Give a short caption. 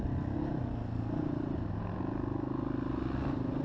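Yamaha WR250R single-cylinder four-stroke dirt-bike engine heard from a helmet-mounted camera, running under load on a trail. Its pitch holds steady for stretches.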